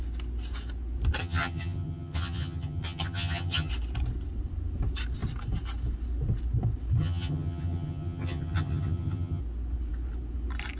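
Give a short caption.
Photo prints and a cardstock sticker strip being slid and repositioned on a paper scrapbook page: scattered short paper rustles and light taps in a few clusters, over a steady low hum.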